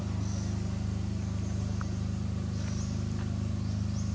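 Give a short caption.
A steady low engine hum, with faint short high chirps now and then over it.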